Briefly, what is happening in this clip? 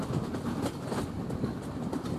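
Passenger coach of a steam-hauled train running along the track at speed: a steady rumble of wheels on rail, with a few faint clicks.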